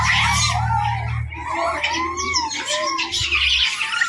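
A feeding troop of rhesus macaques calling: many overlapping high squeaks, short arching squeals and chirps, one over another throughout.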